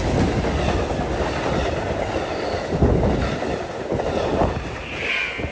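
Amtrak P42DC diesel locomotive rumbling past close by, followed by its passenger cars rolling past with wheels clacking over the rail joints. The sound fades near the end as the train goes by.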